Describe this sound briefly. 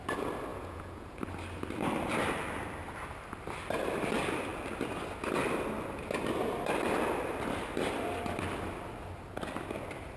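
Tennis balls struck by rackets and bouncing on an indoor hard court.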